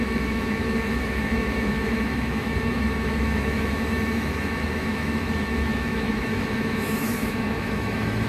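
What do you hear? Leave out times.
A steady mechanical hum of several constant tones, over an uneven low rumble.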